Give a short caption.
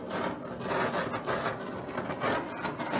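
Handheld gas blowtorch burning steadily, its flame making a hissing rush with an uneven flutter as it scorches damp paper-covered wood.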